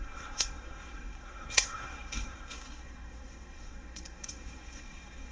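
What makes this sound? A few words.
folding knife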